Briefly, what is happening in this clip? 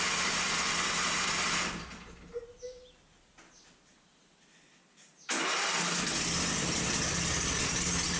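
Riding lawn mower's engine running steadily.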